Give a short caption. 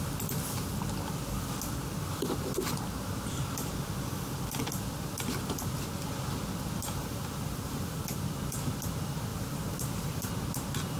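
Irregular clicking of a computer keyboard and mouse, dozens of short clicks at an uneven pace, over a steady low hum.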